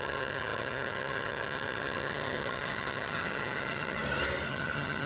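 Big-block 460 V8 of a Ford mud truck running loud and steady under load as the truck pulls against a log skidder.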